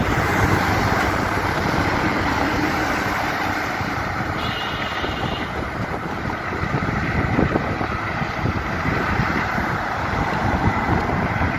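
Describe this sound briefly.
Wind buffeting the microphone over steady road and traffic noise from a vehicle moving along a city road.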